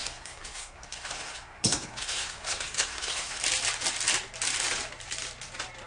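Hands handling trading cards and their packaging: a run of short scraping, flicking and crinkling sounds, with a sharp knock a little over one and a half seconds in.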